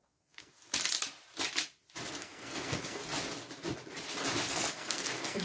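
Plastic food packaging crinkling and rustling as it is handled, in short bursts and then steadily. It begins with a split second of dead silence.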